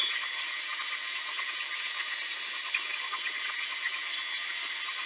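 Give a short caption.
Harbor Freight mini lathe running while a number 11 twist drill in the tailstock chuck is hand-fed into the spinning workpiece: a steady high motor and gear whine with a hiss.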